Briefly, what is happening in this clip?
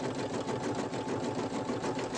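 Brother NV2600 embroidery machine stitching an embroidery design.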